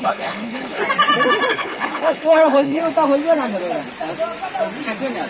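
People talking, several voices.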